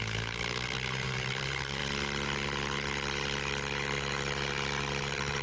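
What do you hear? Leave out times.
Tractor diesel engines in a tug-of-war pull.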